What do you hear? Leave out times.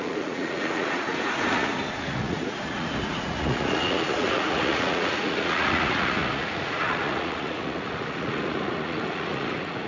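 Airbus A321 jet engines running as the airliner lands.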